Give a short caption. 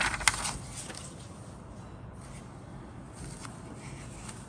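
A printed paper leaflet being handled and turned over.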